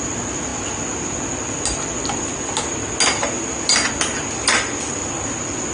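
Steel spoon clinking against a small glass bowl while scooping up mashed mango, about seven light clinks spread over a few seconds.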